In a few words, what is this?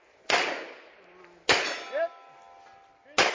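gunshot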